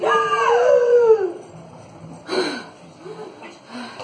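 A woman crying out in a long, wavering wail that rises and falls for over a second, then a short sob about two and a half seconds in and a fainter whimper after it.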